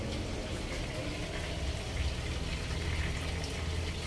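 Marinated chicken pieces frying in hot oil in a pan, a steady sizzle and crackle over a low hum.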